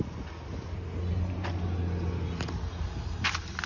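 Audi A3's engine idling with a steady low hum, with a few light clicks in the second half.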